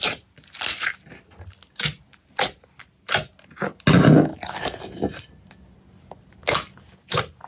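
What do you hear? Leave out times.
Clear jelly slime with sequins being stretched, pressed and squeezed by hand, giving irregular sticky crackles and clicks that come in dense clusters.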